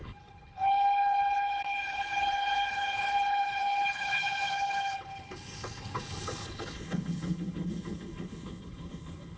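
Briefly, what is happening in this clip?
Steam locomotive whistle blown in two long, steady blasts.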